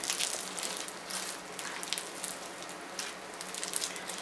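Bead-filled clear slime being squeezed and mixed by hand: a faint, irregular patter of tiny clicks and crackles as the beads press and pop against each other, with a light squish.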